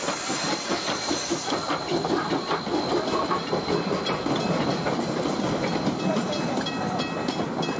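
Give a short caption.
Narrow-gauge steam locomotive D&RGW 346 blowing its steam whistle for a grade crossing, a chord of several notes sounded long, long, short, long, over the steady ringing of the crossing signal bell. After the whistle the locomotive passes with rhythmic chuffing and rolling wheels.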